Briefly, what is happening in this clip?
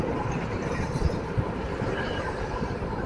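Wind buffeting the microphone on a moving bike over a steady low rumble of road and traffic.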